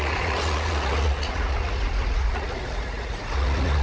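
Vehicle engine running as it drives along a dirt track, with a low thump about a second in and the engine getting louder, its pitch showing, about three and a half seconds in as it pulls harder.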